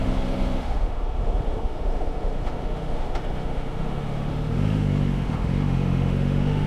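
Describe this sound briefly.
Yamaha Tracer 9 GT's 890 cc three-cylinder engine running at steady cruising revs, with a low wind rumble.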